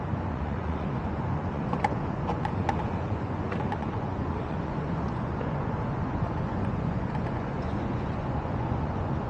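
Steady low rumble of a motor vehicle engine, with a handful of short clicks and chirps about one and a half to three and a half seconds in.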